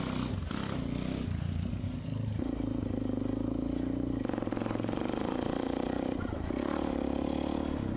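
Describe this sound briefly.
Suzuki LT-Z400 quad's single-cylinder four-stroke engine running steadily at low revs.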